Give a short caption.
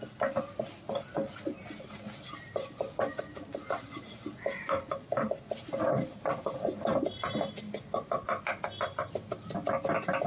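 A spatula scraping and knocking against a nonstick pan as scrambled eggs are chopped into small crumbles.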